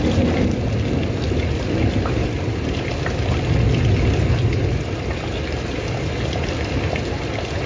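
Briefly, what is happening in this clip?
Steady rain falling on a roof, an even hiss of drops, with a low rumble that swells and fades now and then.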